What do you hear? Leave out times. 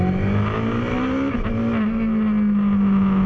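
Honda CBR1000RR sportbike's inline-four engine at track speed, heard from on the bike.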